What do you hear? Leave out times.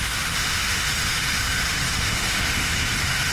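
Ride boat moving through an indoor water channel: a steady low rumble under a wash of water noise.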